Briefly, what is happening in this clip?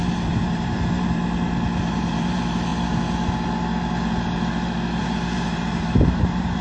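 Truck-mounted mobile crane's diesel engine running steadily.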